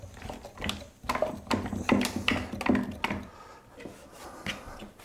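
Irregular wooden knocks, clicks and rubbing as the ratchet band clamps around a freshly glued wooden speaker cabinet are tightened and handled.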